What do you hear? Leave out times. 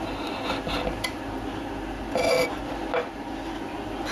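Kitchen knife slicing cured pork belly on a wooden cutting board: soft scraping strokes through the meat and several sharp knocks of the blade on the wood.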